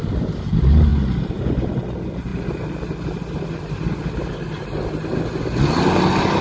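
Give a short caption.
Jeep engine running at low crawling speed off-road, its low drone rising and falling.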